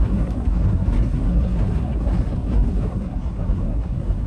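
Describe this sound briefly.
Steady low rumble of a vehicle on the move, with wind buffeting the microphone and a few faint knocks.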